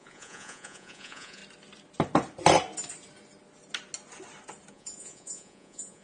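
A few loud clatters of tableware about two seconds in, then light, scattered clinks of a metal knife and fork against a plate as food is cut.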